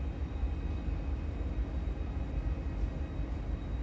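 Steady low rumble of jet airliner engines at taxi and take-off power, with a faint high whine over it.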